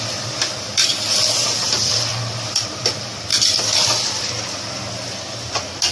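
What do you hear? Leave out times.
Mutton, onions and ginger-garlic paste sizzling in hot mustard oil in a pressure cooker as they are browned.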